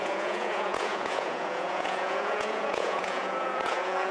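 Rallycross Supercar engines revving hard on track, their pitch rising and falling through gear changes, with repeated sharp cracks and pops over the engine note.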